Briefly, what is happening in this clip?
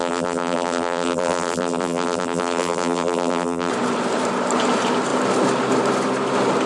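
Car engine running at a steady cruising speed with road noise and a continuous mechanical rattle, heard from inside the cabin.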